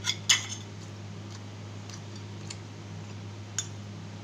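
Eating sounds from a person chewing fried chicken and rice: a few sharp clicks and taps, the loudest about half a second in and another near the end, over a steady low hum.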